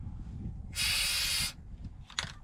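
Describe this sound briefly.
Aerosol can of spray-on rubber coating hissing as it is sprayed.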